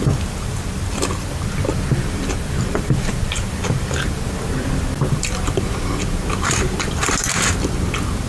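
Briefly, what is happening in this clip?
A person chewing and crunching fried fish, close to the microphone, with many small wet mouth clicks and crackles.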